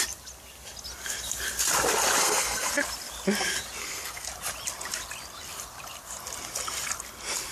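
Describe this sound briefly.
Shallow pond water splashing and sloshing in a few short, irregular bursts.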